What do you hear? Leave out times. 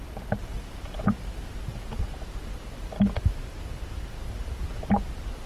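Muffled underwater background rumble picked up by the submerged camera, with scattered clicks and knocks.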